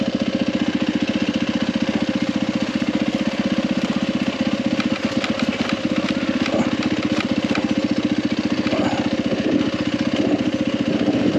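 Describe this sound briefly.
2020 Yamaha WR450F's single-cylinder four-stroke engine running at steady revs as the dirt bike rolls over a rocky trail.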